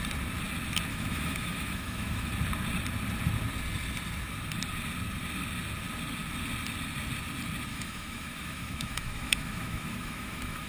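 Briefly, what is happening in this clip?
Motorcycle riding at speed on a wet road: wind rushing over the camera microphone, with the engine and tyres running underneath.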